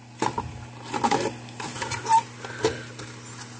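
A circuit board being pushed and test-fitted into the plastic housing of a Gallagher M800 fence energizer, giving a few sharp clicks and knocks of board and plastic: one under half a second in, a small cluster about a second in, and another about two and a half seconds in. A low steady hum runs underneath.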